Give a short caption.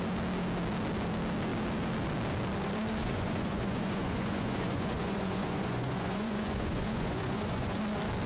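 A small multirotor drone's motors and propellers buzzing loudly up close.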